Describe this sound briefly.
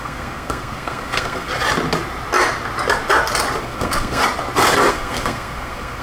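Trading cards being handled in plastic sleeves and holders, with foil packs set down on the table: scattered rustles, crinkles and light clicks of plastic and foil.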